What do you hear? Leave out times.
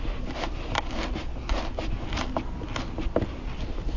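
Hand screwdriver driving screws to mount a retractable rod-strap housing on a boat's gunwale: irregular small clicks and scrapes of the tool and the strap's plastic hardware.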